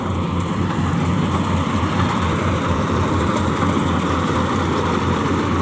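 Rice combine harvester running close by as it cuts standing rice: a steady, loud drone of engine and threshing machinery that grows slightly louder as it passes.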